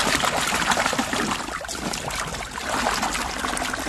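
Muddy water splashing and sloshing as hands scrub a plastic toy bus under the water, a dense crackle of small splashes.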